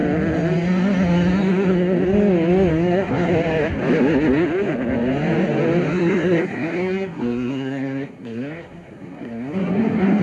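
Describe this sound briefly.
Several motocross motorcycle engines revving hard as the bikes race past, their pitch rising and falling with throttle and gear changes.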